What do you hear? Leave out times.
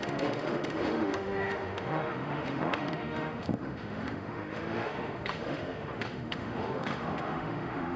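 Distant shouting voices across a paintball field over a steady background hiss, with a few sharp pops of paintball shots.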